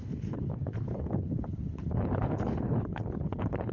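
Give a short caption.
Wind buffeting the microphone, loud and steady, with rustling from steps through dry grass.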